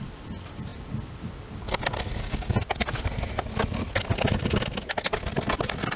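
A hand screwdriver works the screws out of a small plastic 3D-printer control box. From about one and a half seconds in there are many sharp, irregular clicks and taps of metal on plastic.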